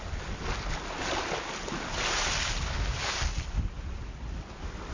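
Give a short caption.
Wind buffeting the microphone over the rush of waves breaking and water streaming along a sailboat's hull as it sails fast on the open ocean.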